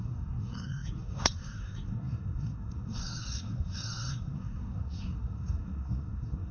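A golf driver striking a ball off the tee: one sharp crack a little under one and a half seconds in. Birds call around it, short chirping notes near the shot and two harsh squawks a couple of seconds later, over a steady low outdoor rumble.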